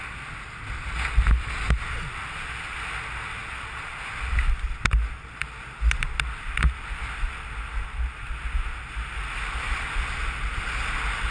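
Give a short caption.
Skis running fast over hard, bumpy snow on a speedriding descent: a steady rush of wind over the camera microphone and the scrape of the skis, with knocks and thumps each time the skis hit a bump.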